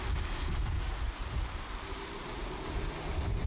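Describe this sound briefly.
Heavy wind noise on the microphone.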